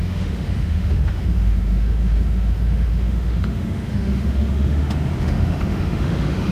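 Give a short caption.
Audi A4 1.8T's turbocharged four-cylinder engine, with a gutted catalytic converter, running at about 2,000 rpm while the car drives, heard from inside the cabin as a steady low drone with road rumble.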